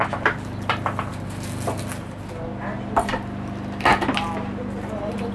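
Garlic cloves and a kitchen knife handled on a wooden cutting board: scattered sharp clicks and knocks, with one louder thump about three and a half seconds in.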